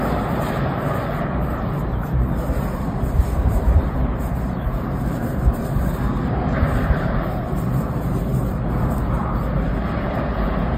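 Steady low background hum and hiss, with a few faint, brief rustles from hands working yarn with a crochet hook.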